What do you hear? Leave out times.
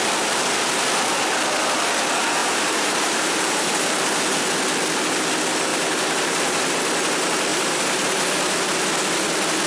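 Food-processing machinery running with a steady, unchanging mechanical drone and a fast, fine rattle.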